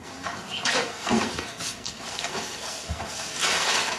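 A wooden apartment front door being unlocked and opened: a couple of sharp clacks from the lock and handle about a second in, then softer rattling as the door swings open.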